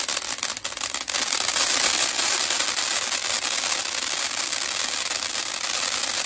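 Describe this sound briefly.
Ground firework fountains spraying sparks.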